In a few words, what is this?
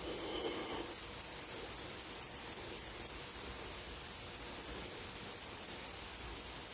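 cricket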